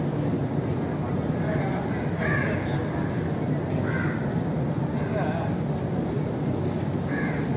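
A bird calling about four times, a second or two apart, the first call the loudest, over a steady murmur of voices.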